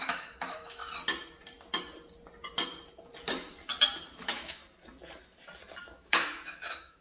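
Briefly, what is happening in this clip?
Spoons and other cutlery clinking and scraping against bowls and plates as people eat, in irregular sharp clinks that come thick and fast at times and thin out at others.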